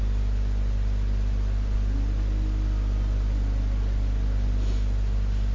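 Steady low electrical hum with hiss, typical of mains hum picked up by the recording, holding unchanged throughout; a faint short scratchy sound comes about four and a half seconds in.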